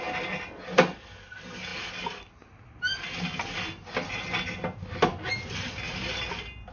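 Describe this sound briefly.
Scattered light metallic clicks and clinks from a Honda GX390's exposed valve train and cylinder head as the engine is turned over by hand to check that the valves open and close.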